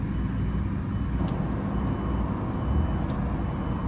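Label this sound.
truck engine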